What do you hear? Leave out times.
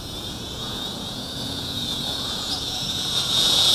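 Whine of a small toy quadcopter's motors and propellers.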